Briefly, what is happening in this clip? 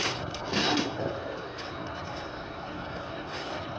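Metal stovepipe scraping, rubbing and knocking as it is worked back into the opening in a brick chimney, in irregular bursts with a few sharp knocks.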